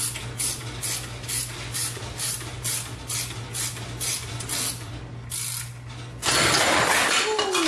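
Steady ratchet clicks, about two a second, as the screw of a Powerbuilt strut spring compressor is wound tighter on a compressed coil spring. About six and a half seconds in comes a sudden loud bang and metallic clatter as the compressed spring lets go and swings out of the compressor's jaws, with a falling ring from the spring near the end.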